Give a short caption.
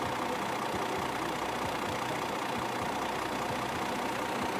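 Cummins diesel truck engine running steadily at idle, with an even mechanical clatter and a faint steady tone in it.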